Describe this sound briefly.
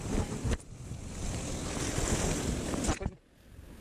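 Wind buffeting the microphone over sea waves washing against shore rocks, a heavy low rumble of noise.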